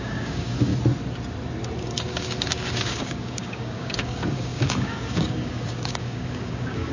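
Supermarket freezer case's sliding lid pulled open by its handle, then frosted plastic-wrapped hotdog packets lifted from the wire rack with crinkles and sharp clicks, thickest about two to three seconds in, over a steady low hum.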